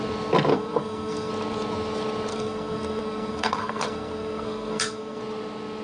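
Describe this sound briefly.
Irregular sharp clicks and knocks, about ten of them, from a motor circuit breaker being handled on a workbench after reassembly, over a steady multi-tone hum from nearby equipment.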